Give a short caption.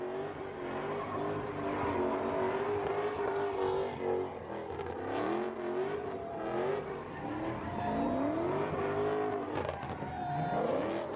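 Dodge muscle cars doing donuts: engines revving hard.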